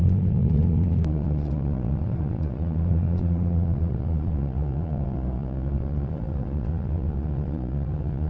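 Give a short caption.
Steady low rumble of a coach's engine and road noise heard from inside the passenger cabin.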